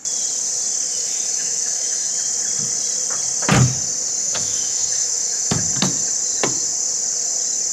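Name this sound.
truck engine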